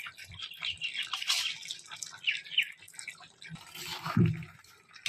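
Spiced turkey pieces sizzling and crackling softly in a pan. About four seconds in, a spoon stirs through the meat, with two louder scraping strokes against the pan.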